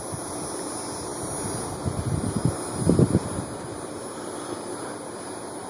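Wind noise on a phone microphone held outdoors, a steady hiss with a few brief rustling bumps about one and a half to three seconds in.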